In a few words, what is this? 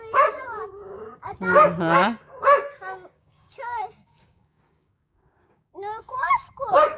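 dog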